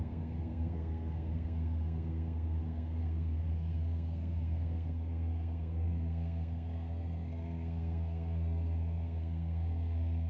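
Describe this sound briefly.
Piper PA-28-181 Archer II's four-cylinder Lycoming engine and propeller running steadily, heard from inside the cabin, with a low, even hum that holds its pitch.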